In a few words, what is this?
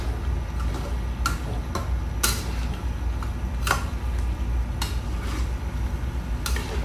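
spatula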